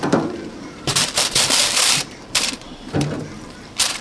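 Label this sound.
foil and tongs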